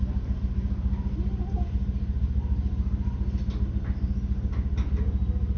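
An engine idling steadily, a low pulsing drone, with a few light clicks near the end from work on the aluminium screen door frame.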